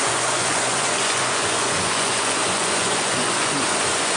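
Shallow river water rushing steadily over stones and a low rock weir.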